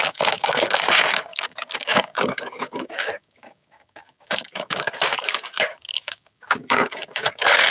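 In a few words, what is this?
plastic packaging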